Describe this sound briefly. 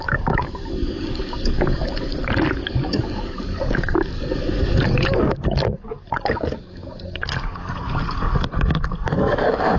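Seawater sloshing and splashing around an action camera as it dips in and out of the water, with muffled underwater rushing and many short clicks and knocks.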